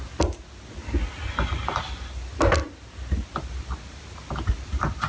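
A power cord being handled and its plug pushed into a wall outlet: a few sharp clicks and knocks, the loudest about two seconds in, over a low steady rumble.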